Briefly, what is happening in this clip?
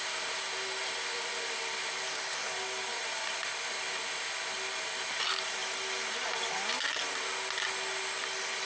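A small wooden piece sanded by hand on a sheet of sandpaper fixed to a board.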